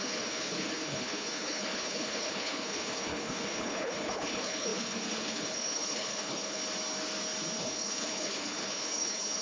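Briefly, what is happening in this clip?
Vacuum cleaner running steadily, a constant rush of air with a steady whine in it, its nozzle being drawn over a cat's fur.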